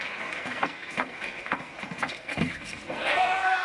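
Table tennis rally: the celluloid ball clicking off rackets and the table in a quick series of sharp ticks about half a second apart. Near the end a man's voice calls out in a long, falling shout as the point ends.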